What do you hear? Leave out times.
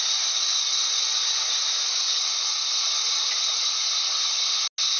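Horizontal band sawmill blade cutting lengthwise through a mahogany log: a loud, steady, high-pitched hiss and whine.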